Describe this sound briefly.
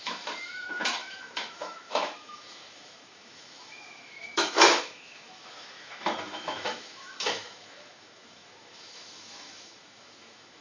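Cooking utensils, pan and dishes clinking and knocking: scattered light clicks.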